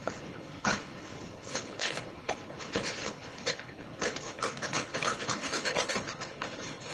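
A small knife blade cutting open the taped flap of a cardboard shipping box. It makes short scratchy clicks, a few at first, then coming thick and fast from about four seconds in.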